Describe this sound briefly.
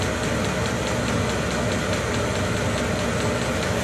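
Vevor 5 kW diesel air heater running steadily: a constant hum from its fan and burner, with a faint, fast, regular ticking over it.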